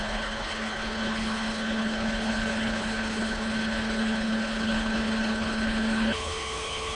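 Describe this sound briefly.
Heat gun switched on.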